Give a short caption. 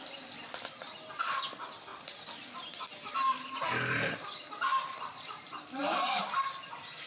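Chickens clucking, with scattered sharp clicks and knocks.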